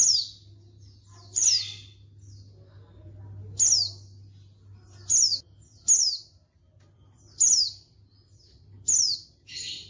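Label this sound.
white-eye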